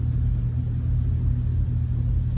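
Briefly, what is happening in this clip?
A steady low room hum, with a few faint clicks as a small foundation bottle and its pull-out label are handled.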